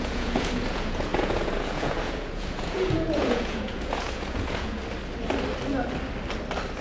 Rijeka, Croatia, Night Of Museums - The Museum Night 2017 - Rijeka - Pomorski i povijesni muzej Hrv. prim.
Night Of Museums 2017